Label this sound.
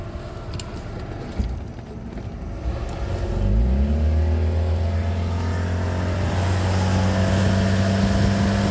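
boat engine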